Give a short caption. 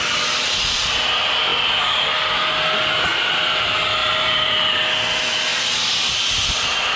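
Electric angle grinder with a cutting disc cutting through a rusty steel pipe.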